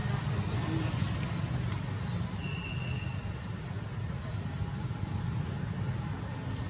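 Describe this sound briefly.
Outdoor background of road traffic.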